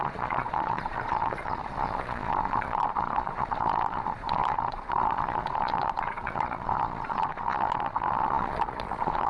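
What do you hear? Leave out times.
Bicycle riding over a rough forest trail: continuous rolling and drivetrain noise, broken by many small clicks and rattles.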